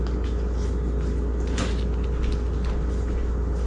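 Steady low hum in a small kitchen room, with a few faint clicks and knocks of kitchen handling.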